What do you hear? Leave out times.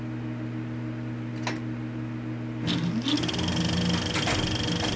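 Cinema film projector: a steady hum with a few clicks.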